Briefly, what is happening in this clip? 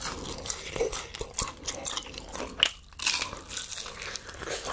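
Close-miked biting, crunching and chewing of crispy Honey Combo fried chicken, an irregular run of crackles with a few louder crunches along the way.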